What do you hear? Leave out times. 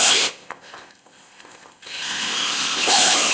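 Makita 18V brushless drill driver running at low speed with a 1.5-inch self-feed spade bit in timber.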